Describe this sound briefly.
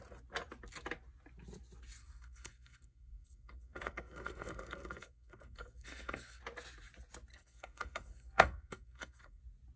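Scotch Advanced Tape Glider (an ATG tape gun) run across paper in several strokes, its tape-feed mechanism giving a rattling whir full of small clicks.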